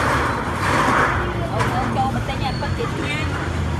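Busy street ambience: passing road traffic, swelling twice in the first second and a half, over a steady low rumble, with people talking in the background.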